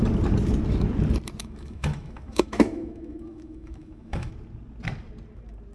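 Scattered sharp clicks and knocks at irregular intervals, about seven in all, over quiet street ambience. The loudest pair comes a little before the middle, the second of them leaving a brief ringing tone. The background is louder for the first second and a half, then drops.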